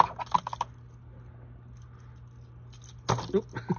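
Crankbait lures and their treble hooks clicking and rattling against each other as they are handled out of a tackle box. The clicks come in two short clusters, one in the first second and another near the end.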